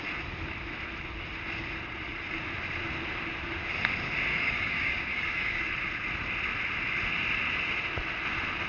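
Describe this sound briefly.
Wind rushing over a camera mounted on the outside of a moving car, over a steady road and engine drone.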